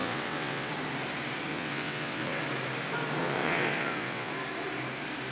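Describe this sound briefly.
Girak six-seater detachable gondola lift station running, a steady low mechanical hum with noise of the cabins moving through the station, and people's voices.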